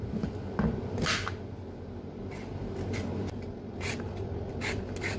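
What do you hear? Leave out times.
Hand-held vegetable peeler scraping over a potato in quick repeated rasping strokes.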